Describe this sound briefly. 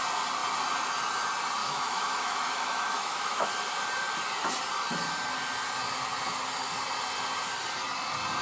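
Electric heat gun (a 1500-watt dual-temperature model) running steadily, blowing hot air with a constant fan hum, warming the louver's edge so its tape sticks down.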